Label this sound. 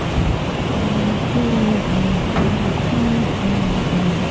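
labeling machine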